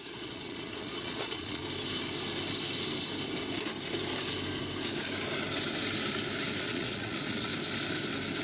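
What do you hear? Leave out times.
Tractor engine and rear-mounted flail mower running steadily while cutting grass, with a few faint ticks.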